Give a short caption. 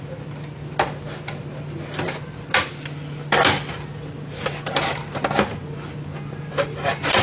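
Irregular clicks and knocks of RAM modules being handled and pushed into the memory slots of an open desktop PC.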